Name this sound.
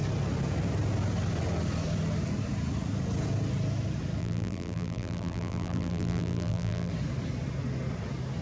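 engine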